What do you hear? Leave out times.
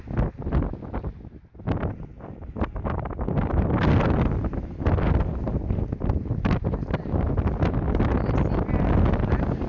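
Wind buffeting the microphone in loud, uneven gusts.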